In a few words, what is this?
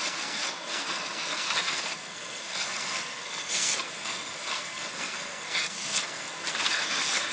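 vacuum cleaner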